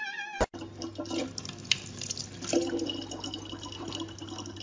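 A thin stream of water from a gooseneck tap running into a large plastic water jug, over a low steady hum. A cat's meow ends abruptly about half a second in.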